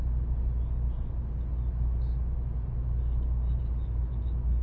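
Steady low rumble of a Shinkansen train, with a few faint light ticks here and there.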